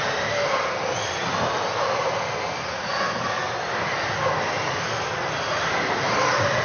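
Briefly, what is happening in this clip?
Several electric off-road RC buggies racing at once, their motors whining in short rising and falling glides as they accelerate and brake, over a steady noise in a large sports hall.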